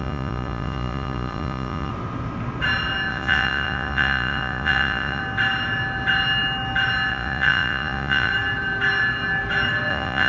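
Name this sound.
locomotive bell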